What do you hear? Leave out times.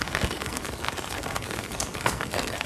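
Rain on a clear plastic umbrella.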